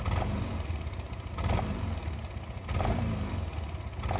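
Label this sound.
scooter engine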